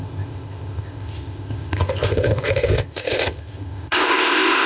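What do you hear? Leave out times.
Kitchen tap running into a stainless steel sink while coriander seeds are washed under it, with knocks and clatter of handling before and after.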